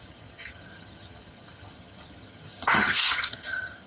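Mostly near silence, with a faint click about half a second in and a short burst of small handling noises about three seconds in: two pairs of small pliers working a metal jump ring.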